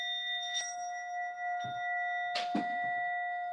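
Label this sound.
bell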